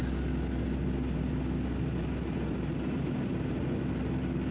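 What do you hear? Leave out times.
Steady airliner cabin noise at a window seat: the jet engines and airflow running as a loud, even rumble with a low steady hum.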